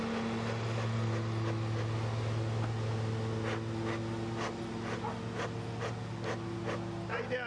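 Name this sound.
truck engine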